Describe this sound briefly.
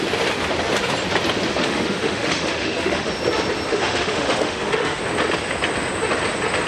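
Covered hopper cars of a long freight grain train rolling past, a steady rumble and rattle with wheels clacking on the rail.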